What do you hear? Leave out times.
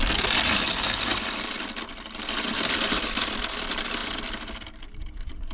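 Anchor chain running out over the bow windlass as the anchor is dropped.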